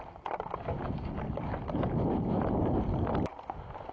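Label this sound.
bang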